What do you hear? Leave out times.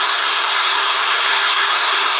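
Shortwave static hissing from a Tecsun DR-910 portable radio's small speaker as the analog dial is tuned slowly upward between stations.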